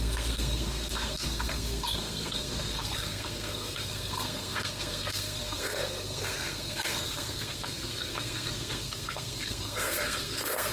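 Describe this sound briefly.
Close-miked mouth sounds of a person chewing food.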